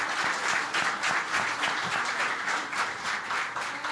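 An audience applauding: dense, steady clapping from many hands that starts to die down near the end.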